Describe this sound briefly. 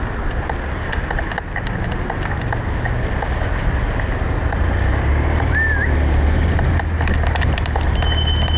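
Dense, irregular clicking and tapping as a dog walks with a GoPro strapped to its chest harness, from its steps and the jostled camera mount.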